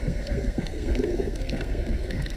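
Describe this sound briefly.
Water noise picked up by a camera held underwater.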